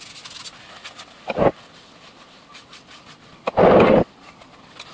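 Bench vice being handled: two short scraping sounds. The louder one comes about four seconds in, as the steel tommy bar is slid through the vice's screw.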